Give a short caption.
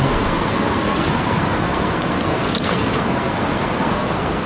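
Steady rush of a fast-flowing river, with a few faint clicks scattered through.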